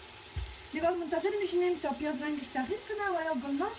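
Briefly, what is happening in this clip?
Chopped onions sizzling and crackling in hot oil in a stainless steel pot.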